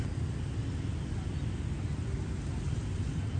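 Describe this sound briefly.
Road traffic ambience: a steady low rumble of cars and motorbikes.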